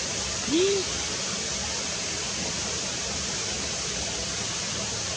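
Steady rushing noise, like running water, with a brief low rising-and-falling sound about half a second in.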